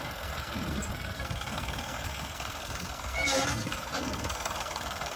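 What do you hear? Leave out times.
Sonalika farm tractor's diesel engine running steadily as it pulls a trailer across loose sand, with a constant low throb.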